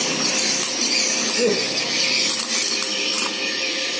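Stick (arc) welding on a motorcycle frame: the electrode's arc gives a steady, continuous crackling hiss.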